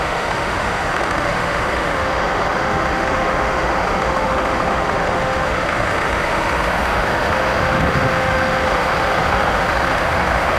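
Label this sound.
tractor engine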